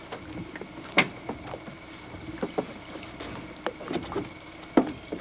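Knocks and clunks of feet and gear against the hull of an aluminium boat as a man steps in and moves about in it, with the loudest knocks about half a second in and about four and a half seconds in. A faint steady whine runs underneath.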